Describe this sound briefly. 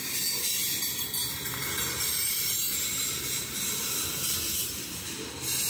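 Freight train of railroad tank cars rolling past at close range.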